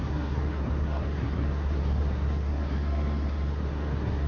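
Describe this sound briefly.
A large ferry's engines giving a steady low rumble that does not change.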